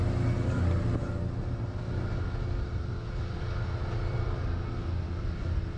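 Side-by-side utility vehicle's engine running steadily as it rolls along a dirt trail, a low drone with a steady hum.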